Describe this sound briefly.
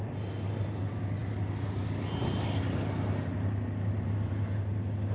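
Diesel locomotive hauling a passenger train as it approaches.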